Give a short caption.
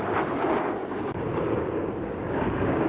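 F-16 fighter's jet engine noise during a display flight: loud and continuous, swelling and fading as the jet manoeuvres.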